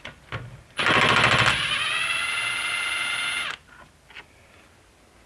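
Milwaukee Fuel cordless impact wrench hammering a brake caliper bolt loose in a rapid burst of just under a second. It then spins freely with a steady whine for about two seconds as the bolt runs out, and stops abruptly.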